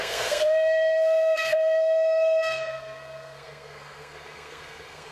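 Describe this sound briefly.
Steam whistle of Bulleid Battle of Britain class Pacific 34053 Sir Keith Park, blown in two blasts on one steady pitch with a brief break between them, opening with a short hiss. A low steady engine hum follows.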